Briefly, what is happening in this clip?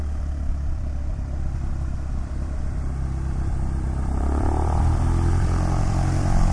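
Cessna 172's piston engine and propeller running at taxi power, heard from outside as the plane taxis toward the listener.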